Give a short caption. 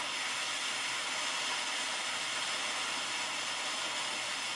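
A propane torch flame hisses steadily on a seized brake bleeder in a rusty caliper.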